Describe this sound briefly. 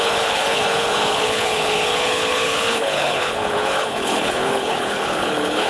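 Dirt modified race car's V8 engine heard from inside the car at racing speed.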